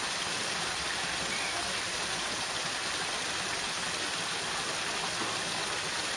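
Steady rushing of running water, an even unbroken hiss.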